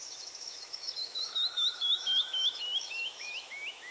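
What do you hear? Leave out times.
Songbirds singing over a steady hiss.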